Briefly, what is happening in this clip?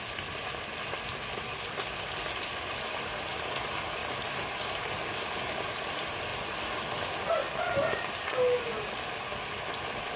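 Masala-marinated fish frying in hot oil: a steady, dense sizzle.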